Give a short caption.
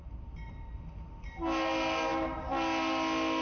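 Norfolk Southern diesel freight locomotive sounding its multi-chime air horn for a grade crossing in four blasts.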